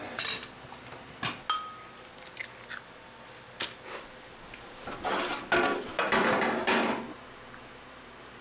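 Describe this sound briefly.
Kitchen clatter of bowls and metal utensils knocking and clinking against pots.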